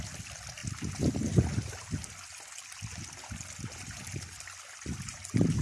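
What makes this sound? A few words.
sluice water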